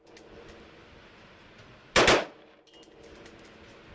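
AR-15 carbine with a Slide Fire bump-fire stock firing one short, very loud burst about two seconds in. Faint light metallic clinks and a thin high ringing follow it.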